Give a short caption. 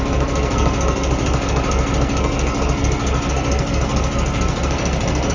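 EMD 567 two-stroke diesel engine running at idle with its top covers open, the rocker arms and valve gear clattering in a fast, even rhythm.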